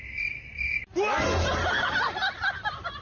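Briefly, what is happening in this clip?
A brief sweeping, sliding pitched sound.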